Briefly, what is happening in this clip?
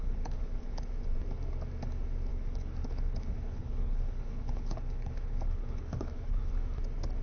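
Computer keyboard being typed on: irregular runs of quick key clicks, fairly faint, over a steady low hum.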